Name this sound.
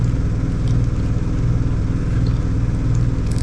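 machine hum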